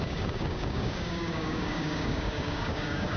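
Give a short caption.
Rotax Max Senior 125 cc two-stroke kart engine running hard through a lap, heard close up from the driver's helmet. Its pitch rises and falls again and again as it revs out and drops off for corners.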